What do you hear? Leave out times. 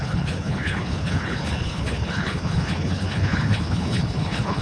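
Crows cawing at intervals over a steady low rumble.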